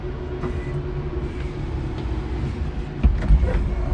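Electric forklift running, heard from its cab: a steady hum over a low rumble, which grows louder about three seconds in as the truck works.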